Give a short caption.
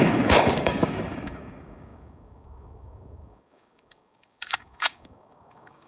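AR-15-style rifle firing single shots, each crack ringing out across the open range.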